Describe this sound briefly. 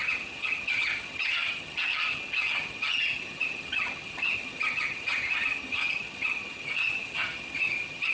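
Pair of cockatiels calling during mating.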